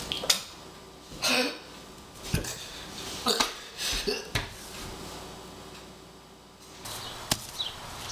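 Scattered knocks and thumps in a small room, about one a second. About six and a half seconds in, the background changes to a steadier low hum with a few short high chirps.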